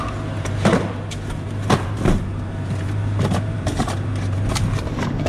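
Sharp knocks and clunks of an ice cream truck's side freezer compartment being opened and cardboard boxes of ice cream being handled on its shelves, about seven of them spread through, over a steady low hum.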